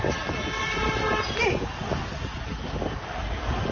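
A car horn sounding once for about a second, a steady held tone, over outdoor street noise and scattered voices.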